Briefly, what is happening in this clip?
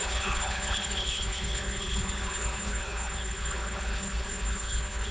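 Micro quadcopter's brushless motors (RC Tiger 1306) and 6x2 carbon-fibre props buzzing in flight, the pitch wavering up and down as the throttle changes.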